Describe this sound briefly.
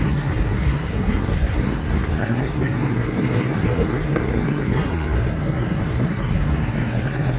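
Steady lakeside ambience: a continuous low rumble under a high, unbroken insect chorus.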